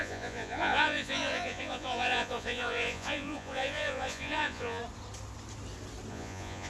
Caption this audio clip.
Market in Montevideo
A short walk in a market place in Montevideo, Uruguay
simple recording device: Samsung Note 10 mic used
not high quality